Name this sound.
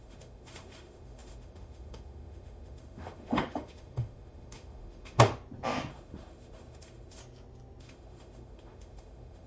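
cardboard box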